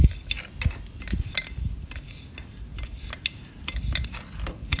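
Hand grease gun being pumped to pack a tiller's PTO dog clutch housing with grease: irregular clicks and small knocks of the gun's mechanism and nozzle against the housing, with a low thump just after the start.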